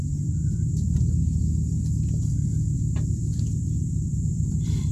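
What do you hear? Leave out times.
Dodge Ram pickup running at low speed, heard from inside the cab: a steady low rumble with scattered clicks and knocks as it crawls along a rough woodland track.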